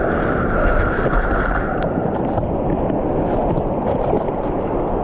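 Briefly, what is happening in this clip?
Shore-break surf and white water washing around a GoPro held at water level, with wind buffeting the microphone.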